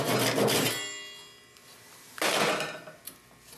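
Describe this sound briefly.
Japanese pull saws (Gyokucho) cutting a tenon's cheeks and shoulder in sipo, African mahogany, in quick strokes.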